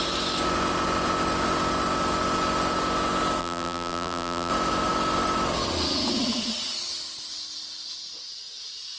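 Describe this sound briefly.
Single-phase 240 V shop air compressor starting up and running, with a hard hiss of compressed air and water blasting out of the tank drain through the solenoid valve.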